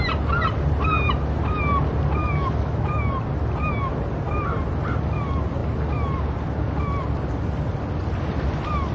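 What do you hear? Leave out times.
Gulls calling.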